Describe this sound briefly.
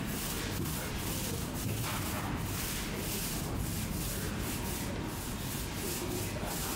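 Paint roller rolled up and down a wall in repeated strokes, a faint sticky rubbing.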